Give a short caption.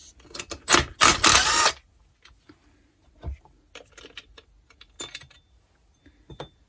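Hand tools and small metal parts clattering and scraping as the exhaust muffler is taken off a Stihl MS170 chainsaw.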